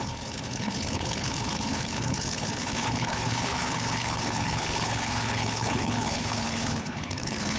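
Light modified pulling tractor's V8 engine running at the start line, mostly a steady idle that rises and falls a little midway.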